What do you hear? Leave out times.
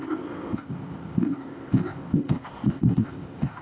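Stylus tapping on a pen tablet during handwriting: an irregular run of about fifteen light clicks.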